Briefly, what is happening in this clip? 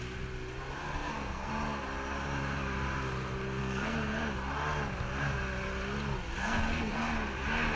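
Stand-up jet ski engine running under way, its pitch rising and falling repeatedly as the throttle is worked, with a hiss of water spray and wind.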